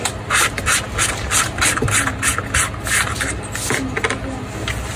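A screwdriver turning out the carbon-brush caps on a Makita GA9010C angle grinder's motor housing: a run of short, irregular scraping clicks of the blade working in the plastic cap slots.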